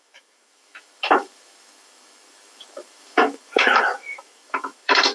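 Short scrapes and knocks of a steel wrench turning the bar nuts of a Sachs-Dolmar 115 chainsaw's side cover: one about a second in, then a cluster of several more from about halfway.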